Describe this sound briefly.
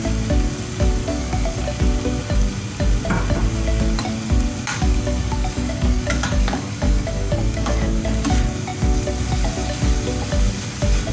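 Chicken, onion and tomato sauce sizzling steadily in a non-stick frying pan while a wooden spatula and a metal spoon stir and scrape through it.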